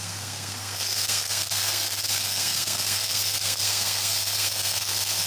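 Mutton keema with green peas sizzling steadily in an open kadai as its last water cooks off, growing louder about a second in, with one small click.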